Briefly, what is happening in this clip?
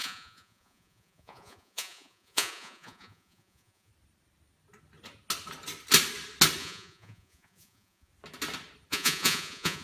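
Irregular clatter of sharp clicks, knocks and rattles as CPC reflector mirror plates and their clips are fitted by hand under the glass tubes of an evacuated-tube solar water heater. The sounds come in short bunches with brief pauses.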